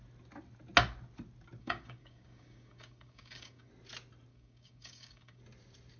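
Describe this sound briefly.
A green leaf crunching as it is fed through a hand-held paper crimper's rollers: sharp snaps.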